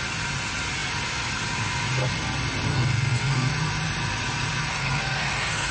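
Woodworking bandsaw running steadily, its motor humming under the whir of the moving blade.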